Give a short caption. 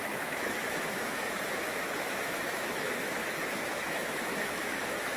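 Shallow creek running over rocks and stones: a steady, even rush of water.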